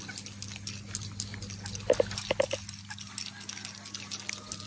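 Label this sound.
animal call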